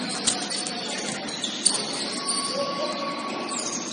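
Basketball game sounds: sneakers squeaking on the court and a couple of sharp knocks over a background of indistinct voices.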